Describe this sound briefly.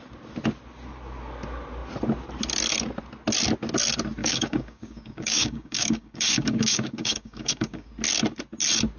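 Socket ratchet wrench clicking as a seat-rail bolt is undone, in loud strokes of clicks.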